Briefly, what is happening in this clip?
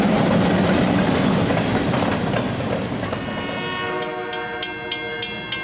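EMD SW1500 diesel switcher hauling freight cars approaches and passes.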